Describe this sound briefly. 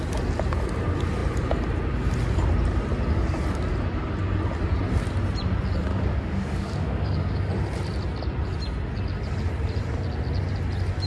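Steady outdoor background noise, mostly a low rumble of wind on the microphone with a faint hiss of flowing creek water, broken by a few faint clicks.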